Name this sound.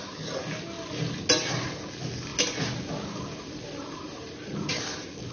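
spatula on pan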